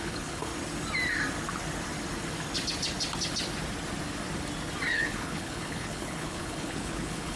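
Cat meowing faintly, two short high meows about a second in and again about five seconds in. A quick run of sharp high clicks comes around three seconds in.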